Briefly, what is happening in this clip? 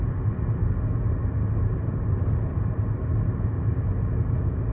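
First-generation Lexus IS300's 3.0-litre straight-six, running through a Flowmaster resonator and the stock muffler, driving on surface streets. It pulls with engine pitch rising.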